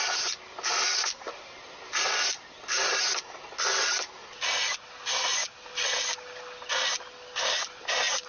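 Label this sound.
drill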